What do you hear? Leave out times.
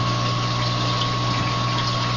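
Aquarium pump running with a steady low hum and the wash of moving water.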